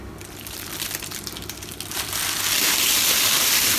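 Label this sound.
plastic bag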